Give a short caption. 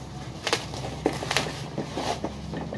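Bubble wrap and plastic packaging crinkling and rustling by hand as a box is pulled out of it, with irregular sharp crackles.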